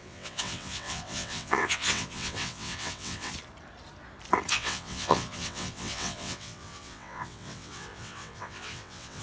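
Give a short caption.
Stone roller rubbed back and forth on a flat grinding stone (shil-nora), crushing soaked dried red chillies into a paste: a gritty scraping full of small clicks of stone on stone.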